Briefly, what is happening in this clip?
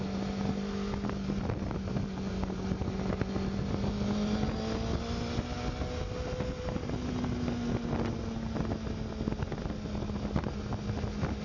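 Honda CBR600 F2's inline-four engine under way.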